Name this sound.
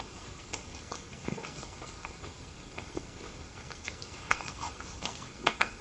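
chewing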